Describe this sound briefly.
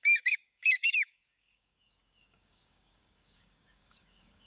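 A francolin calling.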